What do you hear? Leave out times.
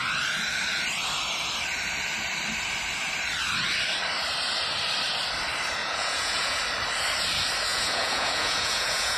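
Hose-fed soldering torch flame hissing steadily on a copper pipe coupling, its tone shifting briefly a few times. It marks the sweating stage, with the joint heated while solder is fed in.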